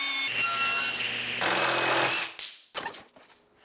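Power tools running in quick succession. First a Ridgid cordless drill whines steadily as it bores through plywood, then the tool sound changes, with a louder, noisier stretch from about a second and a half to two and a half seconds in. Near the end only faint clicks remain.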